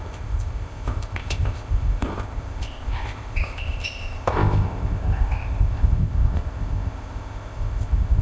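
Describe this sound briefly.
Doubles tennis rally on a hard court.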